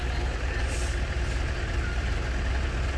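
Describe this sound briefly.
Diesel engine of a large multi-axle cargo truck running at low speed, a steady low rumble whose pitch shifts a few times as the engine speed changes.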